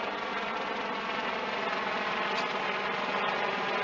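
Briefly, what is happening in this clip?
An aircraft passing overhead.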